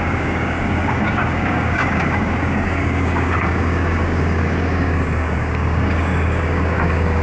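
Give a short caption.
Tata Hitachi hydraulic excavator's diesel engine running steadily.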